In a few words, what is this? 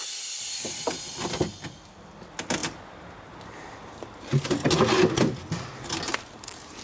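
pneumatic cylinder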